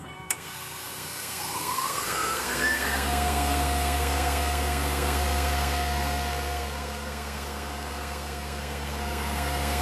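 Tormach PCNC mill spindle, fitted with a 30-degree engraver, spinning up with a rising whine about two seconds in, then running at a steady high whine over a low hum, with a steady hiss beneath.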